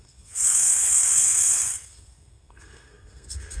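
A short hiss of escaping gas, about a second and a half long, starting and stopping abruptly, as the Pathfinder titanium canister stove is threaded onto a gas canister's valve.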